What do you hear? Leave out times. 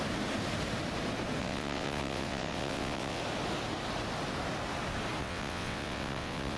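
Ocean surf rushing steadily, with wind buffeting the microphone.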